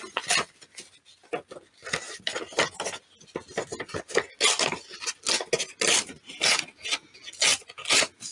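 A sheet of paper being torn in short rips around its edges. The rips come as a series of brief tearing sounds, fainter at first and louder and more regular in the second half.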